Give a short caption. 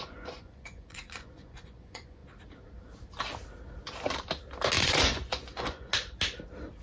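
Parkside Performance PABSP 20-Li C2 cordless drill-driver with a brushless motor, in its high-speed gear. First come a few light clicks.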